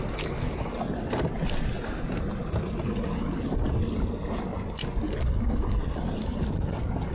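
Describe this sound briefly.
Handling noises on a fishing boat: scattered clicks and knocks of gear over water and boat noise.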